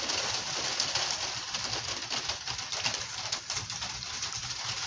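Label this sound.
rain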